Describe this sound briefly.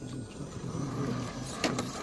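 Scale RC crawler's brushless electric motor and gear drivetrain whining steadily as it crawls up a bark-covered mound.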